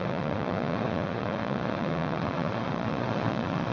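Heavy storm surf breaking steadily on a beach, mixed with strong wind that buffets the microphone.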